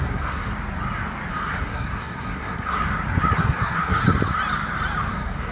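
A flock of crows cawing over and over, many birds calling at once as they gather to roost at dusk. A steady low rumble lies underneath, with a couple of louder low thumps on the microphone about three to four seconds in.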